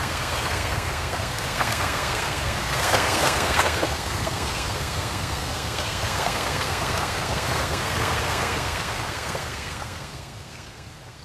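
Small waves washing against shoreline rocks, a soft steady hiss that swells and eases, with a low rumble underneath; it fades out over the last two seconds.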